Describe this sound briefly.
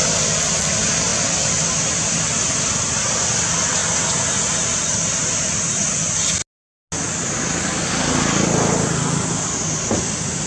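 A motor vehicle's engine running with a steady low hum.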